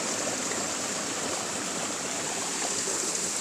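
Water rushing steadily in a nearby stream, an even hiss with no breaks.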